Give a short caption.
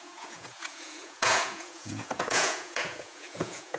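Hard plastic body parts of a vintage Thai-made electric fan knocking and clacking as they are handled and fitted together onto their snap-in clips.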